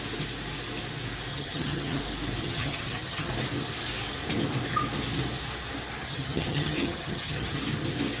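Kitchen sink tap running steadily while a washed dish is rinsed under the stream, the water splashing, with a few light clinks.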